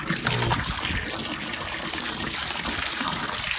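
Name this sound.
hose water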